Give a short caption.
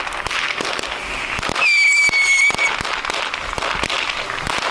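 Ground fireworks from a fuse-linked string of firecrackers going off, with dense crackling and popping throughout.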